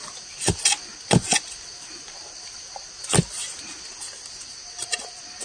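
A hand digging spade chopping into earth in several irregular strikes, the loudest about three seconds in, over a steady high chirring of insects.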